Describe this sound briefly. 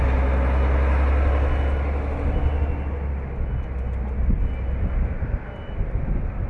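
Heavy trucks running as they drive through shallow floodwater, a loud steady rumble of engines and water.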